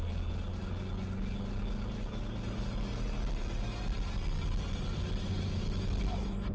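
Car engine and road noise inside a moving car, a steady low drone picked up by the dashcam's microphone.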